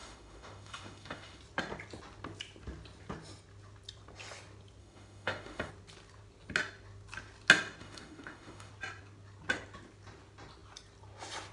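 Eating sounds of homemade fried chicken picked apart by hand and chewed: irregular sharp clicks and crunches with light clinks against a plate, the loudest about one and a half, six and a half, seven and a half and nine and a half seconds in.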